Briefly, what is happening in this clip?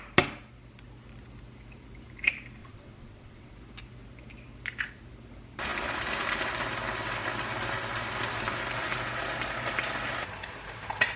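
Scattered clicks and knocks of kitchenware.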